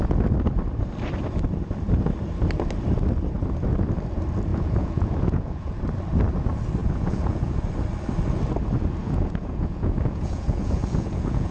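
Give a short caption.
Loud, steady wind noise buffeting the microphone of a camera riding along on a road bike at speed, heaviest in the low range.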